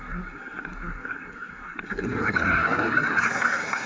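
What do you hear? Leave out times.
Scuba diver breathing through a regulator underwater.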